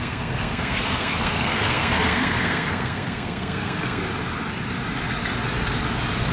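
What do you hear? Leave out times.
Road traffic passing on a rain-wet road, the tyres hissing on the wet surface. Two vehicles go by.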